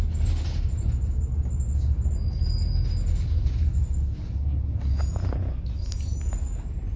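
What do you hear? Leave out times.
Inside a moving city bus.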